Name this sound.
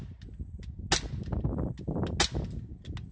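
BB pistol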